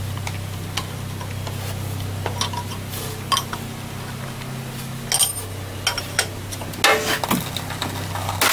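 A small wrench clicking and clinking against a brass hose fitting as it is loosened and unscrewed from an engine's oil pressure switch port. Scattered light ticks, then two louder metallic knocks near the end.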